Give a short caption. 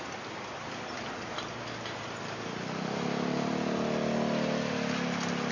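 Heavy diesel trucks, among them a Hino bulk cement tanker, driving past with their engines running, over steady road traffic noise.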